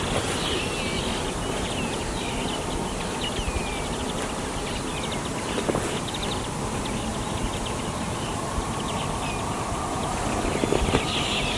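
A large winter flock of finches, greenfinches and linnets, twittering from overhead wires: many short scattered chirps and trills, with a thicker burst of twittering about eleven seconds in, over a steady low background noise.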